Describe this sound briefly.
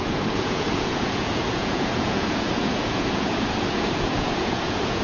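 Steady rush of a waterfall, water pouring over the rock lip at the top of the falls.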